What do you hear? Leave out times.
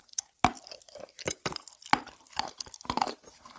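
Close-miked eating of cream-covered biscuits: irregular crunchy bites and chewing, in quick clusters of sharp crunches with short gaps between them.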